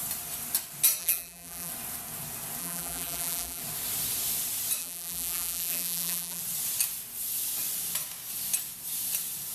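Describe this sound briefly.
Food sizzling on a hot teppanyaki steel griddle, with metal spatulas scraping, chopping and tapping on the plate in frequent sharp clicks.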